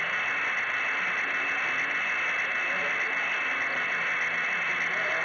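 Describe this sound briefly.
Steady whirring hiss of a model train running along its track, picked up up close by a camera riding on the train, with a thin steady high whine.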